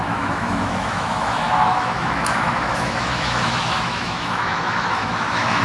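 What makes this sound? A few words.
ambient noise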